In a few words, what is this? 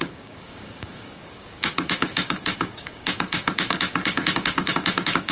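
volume knob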